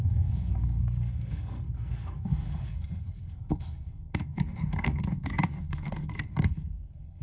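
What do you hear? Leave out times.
Small metallic clicks and scrapes of cable lugs and terminal nuts being fitted by hand onto a voltage sensing relay's terminal studs.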